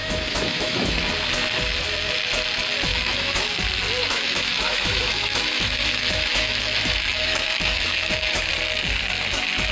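Tyres of a loaded touring bicycle rolling over lake ice and crusted snow: a steady crackling hiss.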